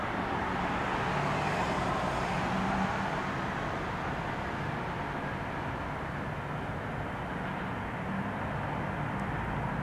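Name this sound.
vehicles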